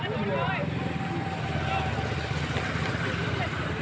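Scattered distant voices and calls over a steady low rumble.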